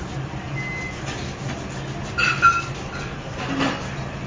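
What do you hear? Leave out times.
Steady low machine hum.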